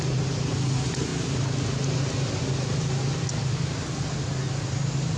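A steady low engine drone under a faint hiss, with a couple of light clicks.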